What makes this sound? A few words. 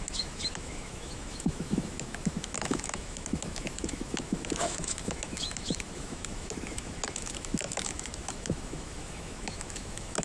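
clicks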